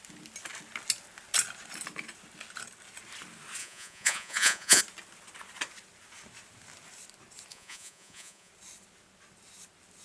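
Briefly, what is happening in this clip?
Pieces of rubble (broken brick, plaster and mortar fragments) clinking and clattering against each other as a gloved hand picks through and shifts them.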